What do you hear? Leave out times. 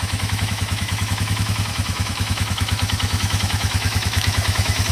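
2002 Polaris Sportsman 500 H.O. ATV's single-cylinder four-stroke engine idling steadily with an even, rapid chug.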